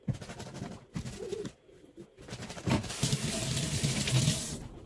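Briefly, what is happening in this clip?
Kitchen knife chopping fresh herbs on a plastic cutting board.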